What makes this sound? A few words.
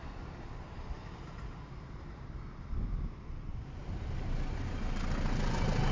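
train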